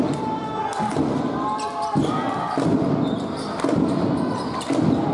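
Basketball game play in a large sports hall: a ball bouncing repeatedly on the court floor, with short high squeaks from players' shoes. Voices shout and chatter throughout, and the hall echoes.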